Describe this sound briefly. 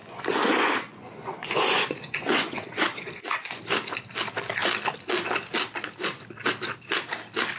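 A person eating ramen. Several loud slurps of the noodles pulled into the mouth in one go, with wet chewing and lip-smacking between them.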